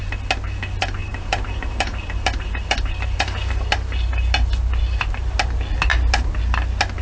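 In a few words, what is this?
grease gun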